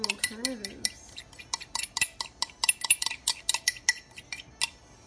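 Quick, repeated clinks, about four or five a second, of a glass measuring cup being tapped and scraped out over a metal saucepan to get the last of the thick heavy whipping cream out.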